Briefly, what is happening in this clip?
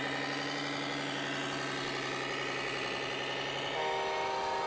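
Sound module of a 1/14-scale RC truck playing a simulated diesel engine that steps up and down in pitch.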